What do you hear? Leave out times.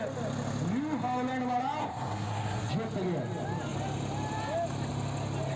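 Diesel engines of two tractors, a Sonalika DI 745 III and a New Holland 5620, labouring under full load as they pull against each other in a tug-of-war: a steady, loud engine drone.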